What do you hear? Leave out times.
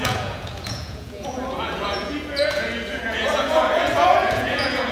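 Basketball bouncing on a hardwood gym floor during play, with voices of players and spectators through the whole stretch, echoing in a large hall.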